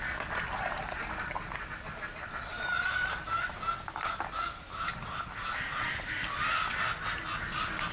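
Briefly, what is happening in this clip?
Domestic waterfowl (geese and ducks) calling in a continuous, fairly faint chorus.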